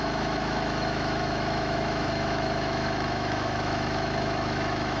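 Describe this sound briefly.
Bajaj Discover 112 cc single-cylinder four-stroke engine running steadily at a raised idle. Its pitch shifts only slightly while the carburettor air-mixture screw is being adjusted for the highest RPM.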